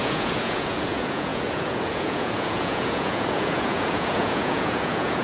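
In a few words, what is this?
wind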